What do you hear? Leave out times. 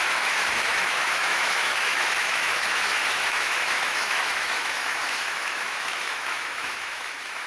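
Audience applauding.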